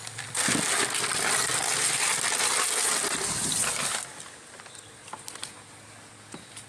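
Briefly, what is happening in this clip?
A plastic bag crinkling.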